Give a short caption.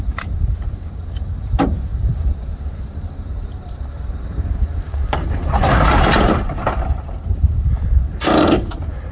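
Clicks and clunks from the rear doors of a wheelchair-accessible van being worked, over a steady low rumble.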